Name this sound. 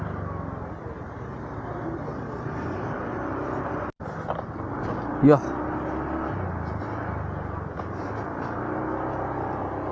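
motorcycle engine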